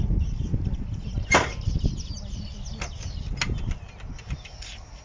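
Wind buffeting a phone microphone, a dense low rumble, with a few sharp clicks of handling noise. Just before the end, a steady pitched tone with overtones starts.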